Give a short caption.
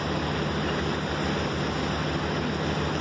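Motorboat underway: a steady engine hum under the constant rush of water from its wake.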